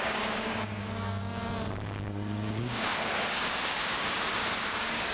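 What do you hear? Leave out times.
DJI Phantom quadcopter's motors and propellers running in flight, a steady buzzing hum that steps up and down in pitch several times, with wind rushing over the onboard camera's microphone.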